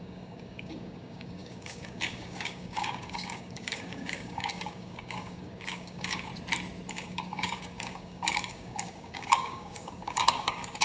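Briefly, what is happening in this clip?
Screwdriver turning out the small screws of a plastic amber marker-light lens: a run of irregular small clicks and ticks of metal on screw heads and plastic. A faint steady hum sits underneath.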